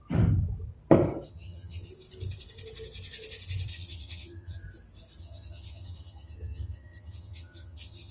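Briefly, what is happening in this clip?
Paintbrush scrubbing paint onto a rough, cracked wooden board in long runs of quick, scratchy strokes, faint.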